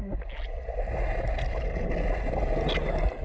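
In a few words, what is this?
boat engine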